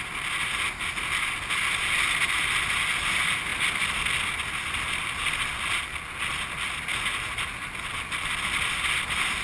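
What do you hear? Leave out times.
Wind rushing over the microphone, with road noise, on a moving motorcycle taxi.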